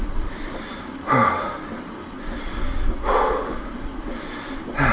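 A man breathing heavily from exertion while pedalling an exercise bike, with three loud, hard exhalations, the longest about three seconds in, over a low steady rumble.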